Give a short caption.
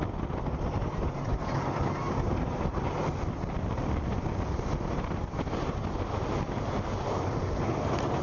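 Millennium Force steel roller coaster in motion from a seat on the train: a loud, steady rush of wind over the microphone mixed with the rumble of the train's wheels on the track.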